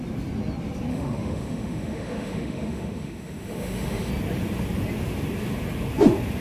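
Indistinct chatter of passengers over a steady low rumble. About five and a half seconds in there is one short, loud sound that drops quickly in pitch, and near the end a sharp click.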